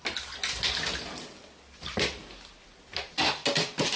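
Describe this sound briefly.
A carrion crow bathing in a plastic basin of water, dipping in and shaking itself, in several bouts of vigorous splashing and wing-flapping. Between the bouts come sharp taps and small splashes.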